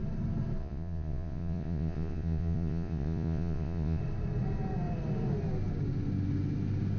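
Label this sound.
track loader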